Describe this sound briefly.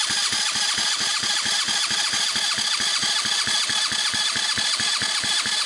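A 125cc single-cylinder ATV engine being cranked over by its electric starter for a compression test, with a compression gauge in the spark plug hole, so it turns over without firing. It makes a steady, fast, even pulse from each compression stroke.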